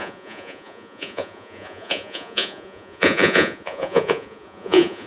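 Light clicks and scrapes of a spoon working soaked, half-ground moong dal inside a plastic blender jar. Then comes a cluster of louder knocks about three seconds in and a sharp knock near the end as the jar and its lid are handled.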